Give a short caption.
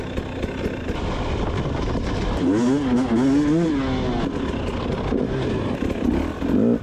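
Husqvarna two-stroke hard-enduro bike being ridden off-road, its engine revving up and down over and over with the throttle, heard close up from a camera on the bike.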